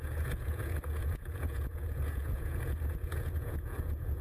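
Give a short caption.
Wind buffeting the microphone of a handlebar-mounted action camera on a moving bicycle: a loud, steady low rumble, with scattered clicks and rattles from the bike.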